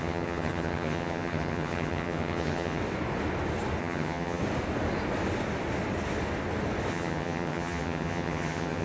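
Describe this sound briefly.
Freight train cars, covered hoppers and boxcars, rolling past in a steady rumble of steel wheels on rail, with faint repeated clicking.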